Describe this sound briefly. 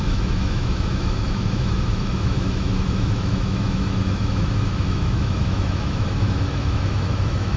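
The Pratt & Whitney PT6A turboprop of an amphibious Cessna 208 Caravan running at takeoff power, heard from inside the cabin: a loud, steady low propeller drone with a thin high whine above it.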